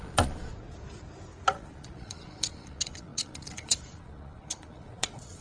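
Ratchet and socket clicking and clinking in scattered strokes as the torque-to-yield transmission pan bolts are turned a further 180 degrees, a few clicks coming in a quick run partway through.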